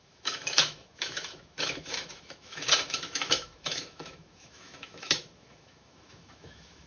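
A run of light clicks and rattling clatter from small hard objects, in quick irregular strokes for about five seconds, then it stops.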